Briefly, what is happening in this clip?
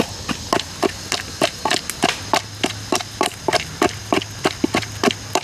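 Wooden pestle pounding in a wooden mortar, crushing chillies.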